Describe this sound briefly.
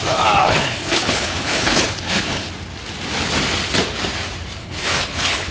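Black plastic garbage bag rustling and crinkling as it is grabbed and hauled up, with a few sharp clicks and knocks.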